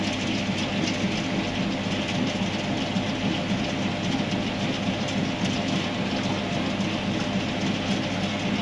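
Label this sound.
machine hum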